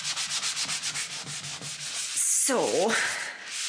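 Scourer sponge scrubbed quickly back and forth over a wet, soapy wooden furniture top, about six or seven strokes a second. The scrubbing stops about two seconds in.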